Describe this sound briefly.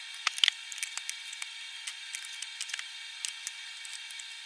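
Pot of curry broth and meat simmering on a stovetop.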